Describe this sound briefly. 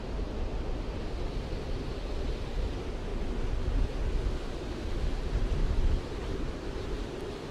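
Wind rushing steadily through forest treetops.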